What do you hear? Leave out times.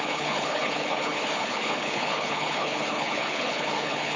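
Loud, steady machinery noise: a constant low hum under an even hiss, with no change in speed or level.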